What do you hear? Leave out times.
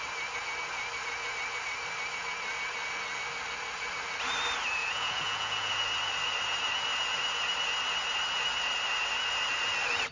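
Power drill boring a 3/8-inch spade bit into a wooden board.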